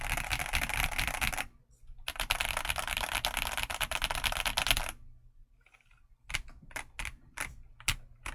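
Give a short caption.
Rapid typing on a Yunzii x Kzzi Z98 Pro mechanical keyboard with Kzzi Eternity Tactile switches and double-shot PBT KSA keycaps.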